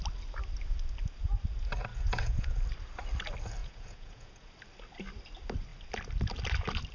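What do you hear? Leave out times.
Mallards dabbling and splashing in a small pool of water as they dip their bills after goldfish.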